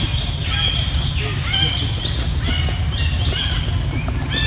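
A bird calling over and over, short high arched notes about twice a second, over a steady low rumble.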